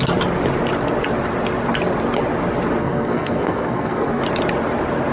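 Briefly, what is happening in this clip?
Eating sounds: a spoon clicking and scraping against a glass cup of yogurt, with chewing.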